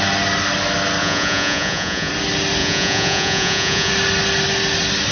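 Steady rushing drone of air-moving shop machinery, with several steady hum tones under the hiss and a brief slight dip about one and a half seconds in.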